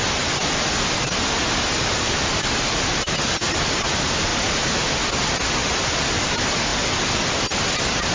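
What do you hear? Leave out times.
Steady white noise: an even, unchanging hiss, brightest in the treble.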